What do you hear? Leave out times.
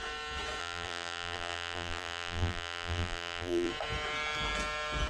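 Kiepe Diavel cordless hair clipper motor running with a steady, even buzz, its blade measured at about 9,050 RPM.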